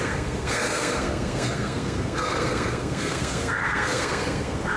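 A man breathing hard, in and out, faint, with a breath about once a second.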